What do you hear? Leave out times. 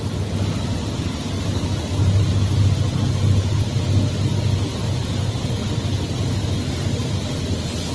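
Fiber cement board production line machinery running, a steady low hum under a broad hiss of factory noise.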